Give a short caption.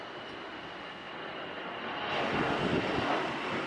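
Jet airliner engines at take-off power as the plane climbs away, with wind buffeting the microphone.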